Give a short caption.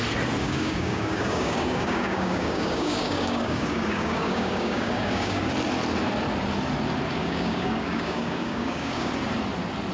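A pack of hobby stock race cars running on a dirt oval, their engines loud and revving up and down over and over as they go through the turns and down the straights.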